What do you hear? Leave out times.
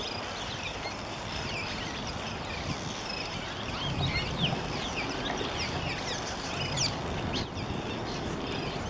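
A large colony of cliff swallows calling: a dense chorus of short, overlapping chirps and creaky notes, many sliding down in pitch, going on without a break over a steady low rumble.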